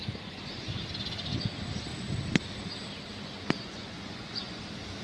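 Outdoor street ambience: a steady low background with some rumbling, faint high chirps now and then, and two sharp clicks, the first and louder about two seconds in, the second about a second later.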